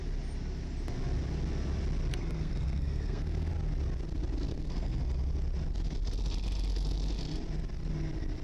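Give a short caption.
Steady low engine and road rumble inside a moving New Flyer D40LF diesel city bus, with a couple of brief sharp clicks or rattles.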